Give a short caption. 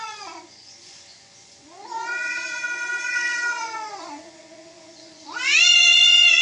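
Two domestic cats yowling at each other face to face.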